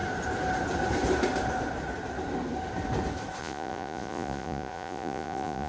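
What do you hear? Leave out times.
Mumbai suburban local train (electric multiple unit) running, heard from inside the coach: wheels clattering over the rail joints.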